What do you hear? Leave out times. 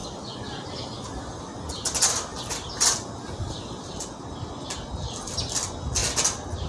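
Small birds chirping sporadically over a steady low background hiss, with a few short soft knocks and rustles.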